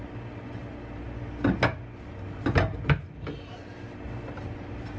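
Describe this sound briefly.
Knocks, clacks and rubbing as plastic freezer-organizer rails and metal installation guides are handled, set against the freezer's inner wall and pressed into place. A steady low hum runs underneath.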